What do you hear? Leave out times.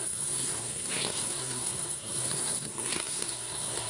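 Husqvarna 542RBS backpack brush cutter's 42cc two-stroke engine running at high revs while cutting tall, thick grass. Its pitch repeatedly sags and recovers as the cutting head bites into the grass on each swing.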